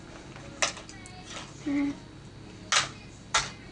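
Three sharp plastic clicks from a handheld game spinner being handled and spun, one early and two close together near the end.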